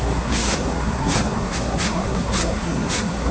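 Paintbrush dragged over stretched canvas in short, quick strokes, a nearly dry brush laying soft, watery acrylic marks for wood-grain texture. Faint scratchy swishes, about three a second.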